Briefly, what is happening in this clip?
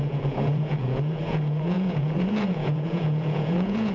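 Off-road rally buggy's engine running hard at racing speed, heard from inside the cockpit. Its note rises and falls continually, with several brief jumps in pitch as the throttle is blipped and released.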